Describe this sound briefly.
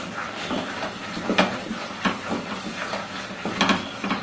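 Wooden spatula stirring and scraping a thick, simmering milk-and-khoa filling in a kadai, with irregular knocks and scrapes against the pan.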